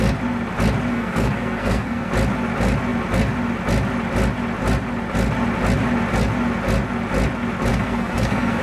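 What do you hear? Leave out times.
Pro stock pulling tractor's diesel engine running.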